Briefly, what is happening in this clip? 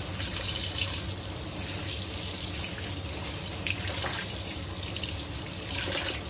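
Kitchen tap running steadily into a sink as a bunch of chili leaves is rinsed by hand under the stream, the water splashing unevenly as the leaves are moved through it.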